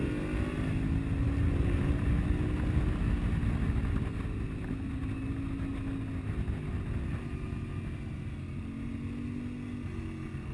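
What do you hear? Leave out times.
Husqvarna TR650 Terra's single-cylinder engine under way, its pitch climbing and falling as the throttle is worked through bends.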